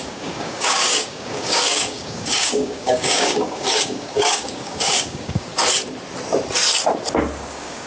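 Repeated rasping, scraping strokes, about a dozen at an uneven pace of one to two a second, stopping shortly before the end.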